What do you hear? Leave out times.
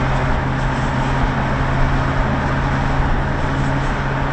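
Jaguar F-Type R's supercharged V8 running at a steady cruise, its exhaust note mixed with wind and road noise in the open-top cabin.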